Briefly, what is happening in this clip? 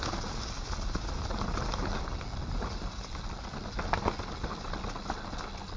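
Mountain bike riding down a dirt trail strewn with leaves and stones.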